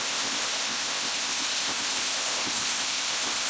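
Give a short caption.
Steady rushing hiss of a straight-drop waterfall pouring onto rocks, strongest in the high range.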